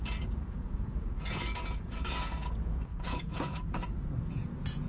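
Irregular metallic clinks and clanks from a car jack being worked to lift the car, over a steady low rumble.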